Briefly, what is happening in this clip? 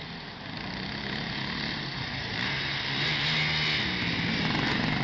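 Off-road racing motorcycles revving hard as they pass on a dirt race track, engine pitch climbing and dropping again and again as the riders shift gears and open and close the throttle, one bike after another.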